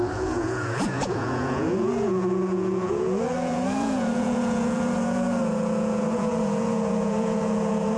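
Motor whine of a 5-inch FPV racing quadcopter's four DYS Storm 2207 2550 kV brushless motors spinning three-blade props, changing pitch with the throttle. The pitch drops sharply as the throttle is cut at the start, swoops back up twice, then holds a steady whine for most of the time, with a short dip near the end. A couple of short clicks come about a second in.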